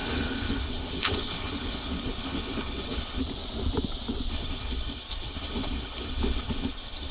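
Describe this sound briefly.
Low, fluttering wind rumble on the microphone, with two sharp clicks.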